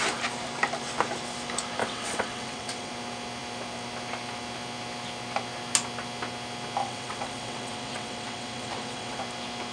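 Hand soldering on a CB radio's circuit board while resoldering daughterboard joints: faint, irregular small ticks and clicks, with one sharper click about five and a half seconds in, over a steady faint hum.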